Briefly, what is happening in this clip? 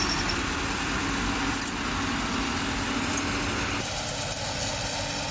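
Diesel dump truck engines idling and running.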